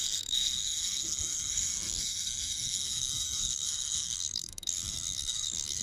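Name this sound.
fishing reel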